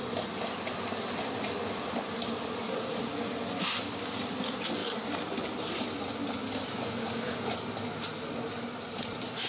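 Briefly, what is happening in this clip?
Honey bees buzzing steadily.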